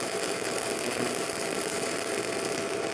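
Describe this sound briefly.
Stick-welding arc from a 4 mm arc-welding rod on the WR0-250 arc welder, crackling and sizzling steadily as the rod melts smoothly into the steel plate. A faint steady whine sits under the crackle.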